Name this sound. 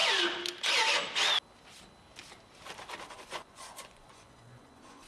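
cordless drill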